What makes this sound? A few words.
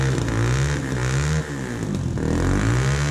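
motorcycle engine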